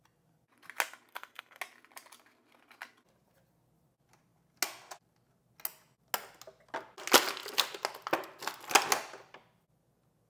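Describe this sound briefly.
Clear plastic blister tray crackling and scissors snipping as an action figure is cut free and pulled out of its packaging: scattered crinkles and sharp snaps.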